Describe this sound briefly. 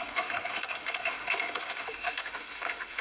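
Ultralight aircraft's piston engine running at low power on the ground, with the airframe rattling.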